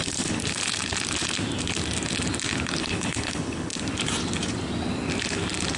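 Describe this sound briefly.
Clear plastic packaging crinkling and crackling as a foam squishy inside it is squeezed in the hand.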